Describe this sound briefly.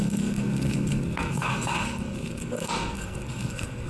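Fried potato chunks being pounded with a pestle in a stainless steel bowl: soft mashing with a few sharp knocks of the pestle against the bowl.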